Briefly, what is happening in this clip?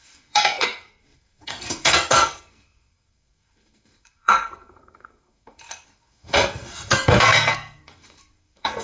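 Dishes being shuffled and knocked together, clattering in about ten short bursts of clinks separated by moments of silence.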